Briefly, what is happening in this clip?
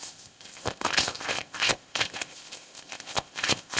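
Deck of oracle cards being shuffled by hand: irregular flurries of quick card snaps and slaps.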